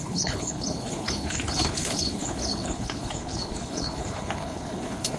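A bird calling over and over, a short high note falling in pitch about twice a second, which stops about three and a half seconds in, over a steady low outdoor background. A few light, sharp clicks of utensils against a metal cooking pot sound now and then.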